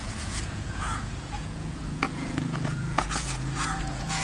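Crows cawing now and then, with a few sharp taps and knocks from a cut-open PVC pipe being handled, over a steady low hum.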